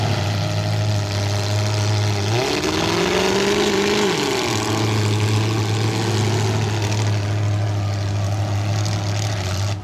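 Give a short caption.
Demolition derby car engines revving hard.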